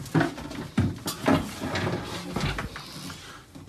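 Several sharp knocks and bumps with rustling in between, the loudest about one and a half seconds in: a person moving about a cramped boat engine room with a phone in hand, knocking against surfaces and handling the phone.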